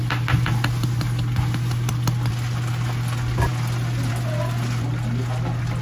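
Plastic shaker of dried parsley flakes shaken and tapped over food: a quick series of sharp clicks about half a second in, then a few fainter ticks, over a steady low hum.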